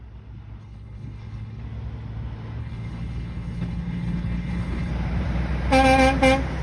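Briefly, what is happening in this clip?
Diesel engine of a Peterbilt 362 cabover semi truck pulling a tanker trailer, its low rumble growing steadily louder as it approaches.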